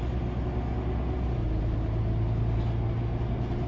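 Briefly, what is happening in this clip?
Scania OmniCity bus heard from inside the passenger saloon while driving: the diesel engine and drivetrain run with a heavy low rumble.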